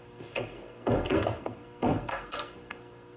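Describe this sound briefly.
Single-stage reloading press cycling as a new brass case is run up onto the expanding mandrel and back out: a string of light metallic clicks and knocks, with a few short sliding scrapes.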